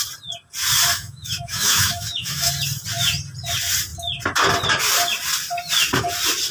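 Long-handled broom sweeping a yard in quick repeated strokes, a scratchy swish about twice a second, with a sharp knock about six seconds in.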